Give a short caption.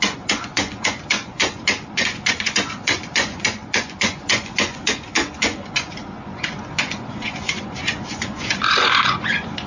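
White-bellied caiques giving short, shrill squawks and chatter.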